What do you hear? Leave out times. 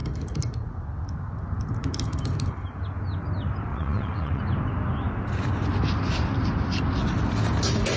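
Palette knife dabbing and scraping thick acrylic paint on a metal saw blade, giving light scattered clicks, over outdoor ambience with birds chirping.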